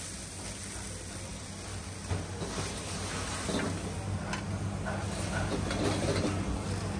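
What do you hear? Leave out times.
Hawker stall cooking noise: a steady low mechanical hum.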